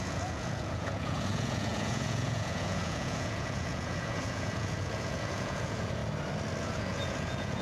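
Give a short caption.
Motorcycles with sidecars riding slowly past one after another, their engines running at low speed in a steady continuous din.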